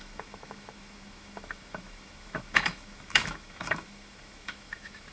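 A string of irregular light clicks and taps, sparse at first, with a louder cluster of sharper clicks a little past the middle, over a faint steady hum: handling noise from a handheld camera as it is moved.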